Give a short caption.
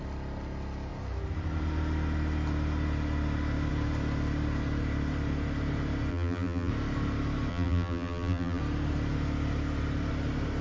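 ODES 650 ATV engine running under way on a dirt track.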